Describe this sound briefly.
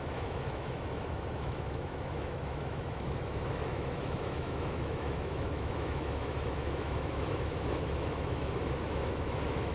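Steady low rumble of a passing container ship, its engine and the rush of its bow wave, growing slowly louder as the ship draws abreast.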